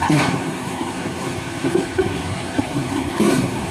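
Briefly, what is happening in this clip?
Cricket bowling machine running with its automatic ball feeder, a steady mechanical running noise broken by sharp knocks as balls are fed and shot out.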